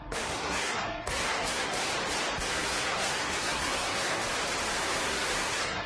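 Long bursts of automatic gunfire from Guardia Civil submachine guns, nearly unbroken after short gaps about half a second and a second in, then breaking into shorter separate bursts near the end.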